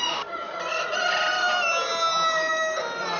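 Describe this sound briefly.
Chickens in show cages: several roosters crowing over one another, with clucking between the crows.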